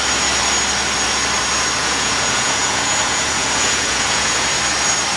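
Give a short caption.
A fishing trawler's engine running steadily under way, a constant drone with a steady hiss over it.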